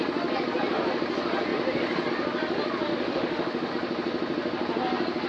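A steady low mechanical hum with a fast, even pulse, under faint murmuring voices.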